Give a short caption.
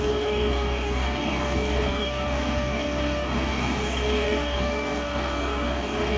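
The diesel engine of a 2006 John Deere 320 skid steer loader runs steadily under load while pushing snow, heard from inside the cab as a constant drone with whining tones.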